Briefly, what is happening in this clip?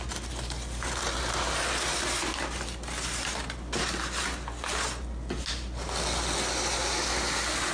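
Crumpled newspaper packing rustling and crinkling as it is pulled by hand out of a cardboard shipping box, with a few sharp crackles.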